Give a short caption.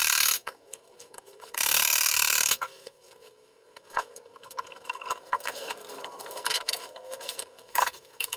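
Metal gearbox parts being handled and worked loose during a Type 9 gearbox strip-down: scattered clinks, taps and scrapes of steel on steel and alloy.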